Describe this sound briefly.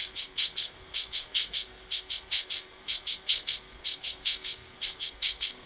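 Hand-crank flour sifter being cranked.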